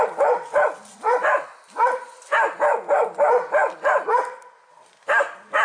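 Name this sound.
dog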